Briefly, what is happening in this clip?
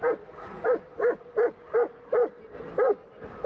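A dog barking repeatedly.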